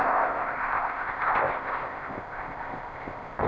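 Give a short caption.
Shell explosions on an old film soundtrack.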